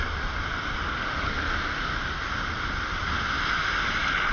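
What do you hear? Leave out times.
Breaking surf heard from right in the water.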